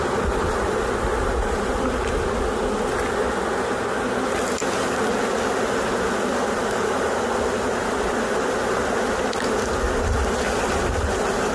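A honeybee swarm buzzing: a steady, dense hum of many bees around the hive box. Two short sharp clicks come about five and ten seconds in.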